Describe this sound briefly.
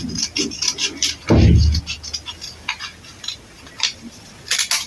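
Scissors snipping through folded paper while cutting out a heart shape: a run of faint, irregular snips and clicks.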